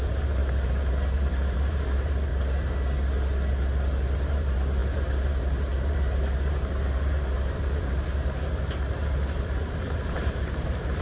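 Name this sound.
bus engine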